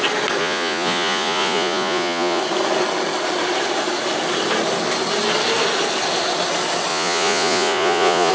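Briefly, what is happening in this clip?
Model railway train running on the layout: the locomotive's small electric motor whirring and the wheels rattling over the track.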